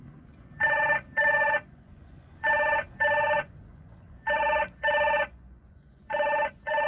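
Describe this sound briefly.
Inside a moving car.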